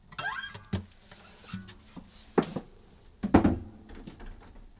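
Handling noise as an acoustic guitar is set down on its stand: a short rising squeak, then several knocks and thumps, the loudest about three and a half seconds in, with the guitar ringing briefly after the bumps.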